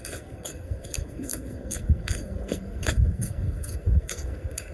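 Garden hoe chopping and scraping through loose, freshly dug soil to mix in wood ash: a run of irregular crunchy strikes, a few a second, with a few duller thuds about two, three and four seconds in.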